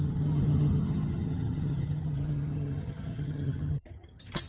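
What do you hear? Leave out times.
Steady hum of a camera drone's motors and propellers, its pitch shifting in steps as it flies.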